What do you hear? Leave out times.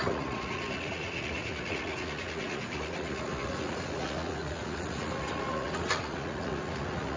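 Circular sawmill running and sawing poplar logs: a steady mechanical drone with a held tone, broken by a few sharp knocks.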